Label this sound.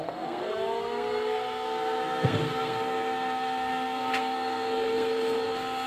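cooling fan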